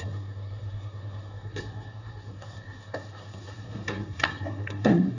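Light clicks and knocks of a glass bowl being lifted out of a microwave and carried, ending in one louder clunk about five seconds in, over a steady low hum.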